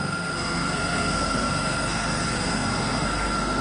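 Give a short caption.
LNER Class 801 Azuma electric train running past the platform close by: a steady rumble with several high, steady whining tones from its electric traction equipment.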